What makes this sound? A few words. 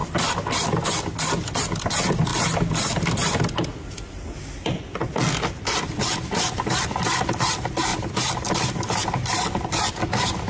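ratchet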